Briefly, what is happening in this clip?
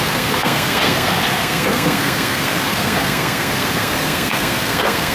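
Steady hiss of background recording noise, with a few faint short clicks.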